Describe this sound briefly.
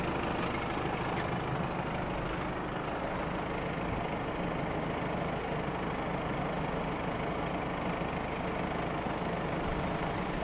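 A 2013 Audi A3's engine idling steadily, with an even hiss over it.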